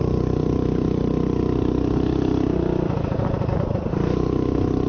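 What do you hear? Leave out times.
Governor-removed Predator 212cc single-cylinder four-stroke on a DoodleBug DB30 mini bike, opened from idle to full throttle as the bike takes off.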